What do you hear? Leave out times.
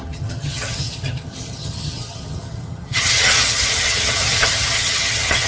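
Catla fish steaks shallow-frying in hot oil in a metal kadai: a steady sizzle, with scattered clicks and scrapes from a metal spatula turning and lifting the pieces.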